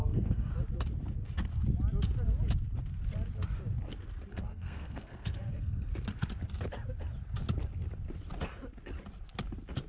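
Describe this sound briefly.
Crampon-shod boots kicking and crunching into hard snow during a steep climb, a run of irregular sharp crunches and clicks. Wind rumbles on the microphone underneath.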